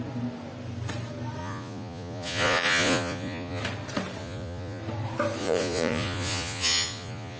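Fresh taro stalks handled in a plastic colander: a loud crisp rustle about two and a half seconds in, then a few light knocks and another short rustle as the stalks are stood in the basket, over a steady low hum.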